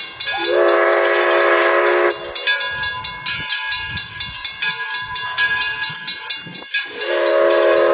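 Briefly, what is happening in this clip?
Steam locomotive whistle blowing the grade-crossing signal, two long blasts, a short and a long, as the train approaches a crossing.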